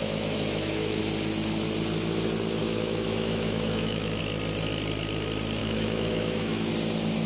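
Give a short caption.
Heavy-duty 3+4-blade chaff cutter running steadily under power.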